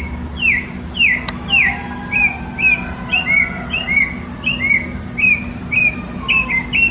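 A bird calling, repeating a short downslurred note about twice a second, over a steady low hum.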